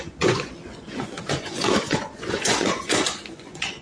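Irregular crackling rustles and small taps of fingers working grease into dry hair and scalp right against the phone's microphone.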